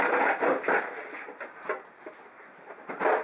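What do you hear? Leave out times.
Plastic clicks and knocks from a Little Giant condensate pump being taken apart by hand.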